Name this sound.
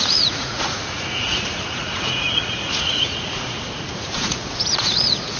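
bird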